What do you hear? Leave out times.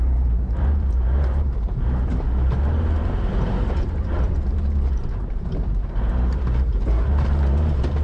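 Mitsubishi Pajero off-road competition SUV driven hard over a rough dirt track, heard from inside its roll-caged cabin: the engine running under load, its pitch rising and falling, with frequent knocks and rattles from the body and suspension over the bumps.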